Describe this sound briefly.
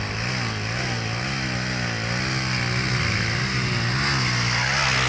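Off-road dirt bike engines running close by and being revved, their pitch wavering up and down.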